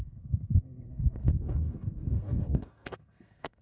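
Low rumbling wind and handling noise on a handheld camera's microphone while walking, with irregular knocks, dropping away about three seconds in. Two sharp clicks follow near the end.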